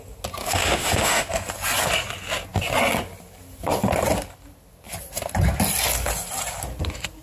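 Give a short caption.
Cardboard hair-extension box with a clear plastic window rustling and crinkling as it is handled, in two spells of noisy rustle with a short pause between.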